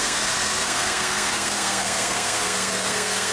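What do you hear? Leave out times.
Modified pulling tractor's engine at full throttle through a pull.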